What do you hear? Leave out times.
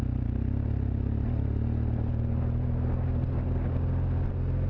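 BMW R1200GS Adventure's flat-twin boxer engine running while riding.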